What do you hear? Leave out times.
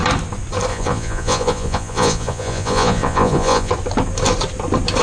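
Hand ratchet clicking in short runs as a propshaft joint bolt is undone.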